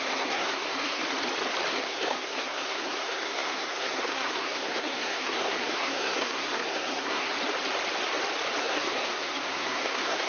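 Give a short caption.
Running water of a stream, a steady even rushing.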